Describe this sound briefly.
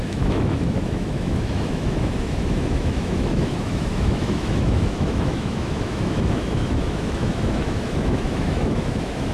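Heavy ocean surf breaking and washing up a sandy beach in a steady roar, with wind buffeting the microphone.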